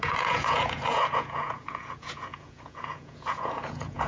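Handling noise from a Louis Vuitton Félicie Pochette in coated monogram canvas: rustling and scraping as it is turned in the hands, loudest in the first second and a half, then quieter with a few light clicks.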